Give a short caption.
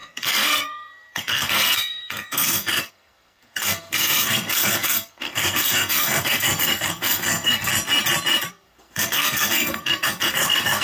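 Hand file rasping along the edge of a thin cut-steel flower blank held in locking pliers, cleaning up the cut edge. Quick runs of strokes come first.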